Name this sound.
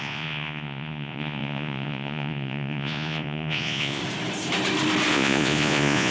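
passing train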